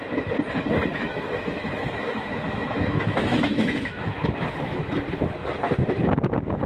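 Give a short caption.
Train running along the track, heard from aboard, with its wheels clattering rhythmically on the rails over a continuous rumble.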